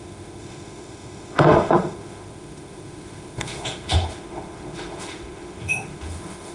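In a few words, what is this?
water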